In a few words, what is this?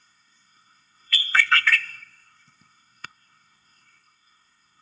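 bulbul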